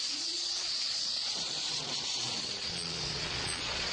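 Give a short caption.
Two butterfly fireworks spinning and spraying sparks: three short clicks.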